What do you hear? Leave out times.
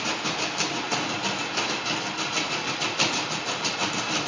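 Hawaiian Shaved Ice electric snow cone maker running, its motor-driven blade shaving a load of ice cubes with a steady, dense crunching rattle.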